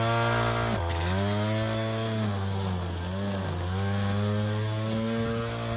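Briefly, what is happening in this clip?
Two-stroke string trimmer engine, just rebuilt after piston scoring from running straight petrol, starting up and running steady and loud.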